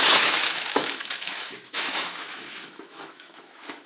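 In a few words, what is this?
plastic bag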